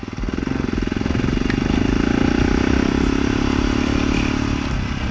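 Yamaha Ténéré XT660's single-cylinder four-stroke engine accelerating away from a stop, growing louder about half a second in and easing off about four and a half seconds in.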